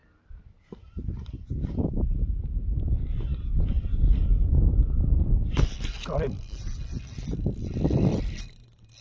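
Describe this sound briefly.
Daiwa TD Black MQ 2000 spinning reel being cranked.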